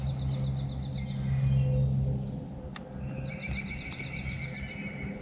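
Small woodland songbirds singing rapid trills, two overlapping songs, once at the start and again about three and a half seconds in, over a low steady hum.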